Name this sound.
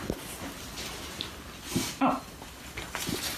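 water pipe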